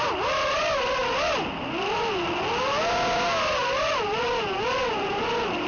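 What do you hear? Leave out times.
FPV racing quadcopter's electric motors and propellers whining, the pitch constantly rising and falling with the throttle.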